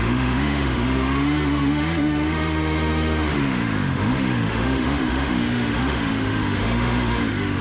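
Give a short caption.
Kawasaki motocross bike's engine, heard onboard, revving up and falling back over and over as the rider works the throttle around the track.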